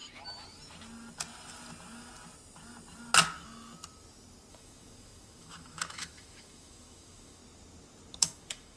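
Handling noise from a camcorder: scattered sharp clicks and knocks, the loudest about three seconds in and a few more near the end, with a couple of short faint beeps near the start.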